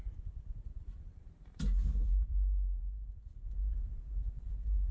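Low, uneven rumbling handling noise from a metal rack-mount monitor being moved about, with a single sharp knock about two seconds in as it is set down on the padded work mat.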